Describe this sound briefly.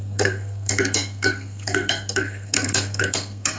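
Metal teaspoon stirring honey and lemon into warm water in a drinking glass.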